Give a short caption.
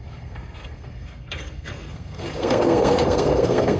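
Hand-tool work on a vehicle's track bar bolt: uneven clicking, ratcheting and clatter of a ratchet and ratchet strap.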